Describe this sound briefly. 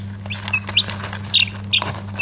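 A group of 15-day-old chicks peeping in many short, high chirps while they feed, with scattered sharp taps of beaks pecking on a china saucer. A steady low hum runs underneath.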